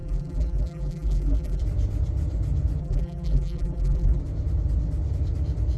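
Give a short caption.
A steady low rumble with faint, irregular scratchy rubbing over it: a crinkled plastic food-colour tube being squeezed and its nozzle worked over the cake's icing.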